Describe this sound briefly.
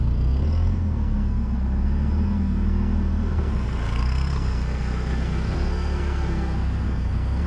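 Off-road 4x4's engine running under load as it climbs over rough dirt, its pitch rising and falling with the throttle, heard from the cab. A thin high whine rises and falls alongside it.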